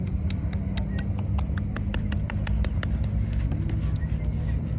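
Small wet clicks and smacks of hands rubbing a spice coating into a butterflied raw fish on a wooden board, with a quick run of sharper clicks about halfway through. A steady low rumble lies underneath.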